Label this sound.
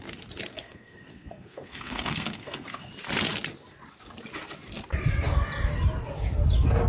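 straightedge scraping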